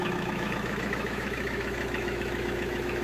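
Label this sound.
tractor engine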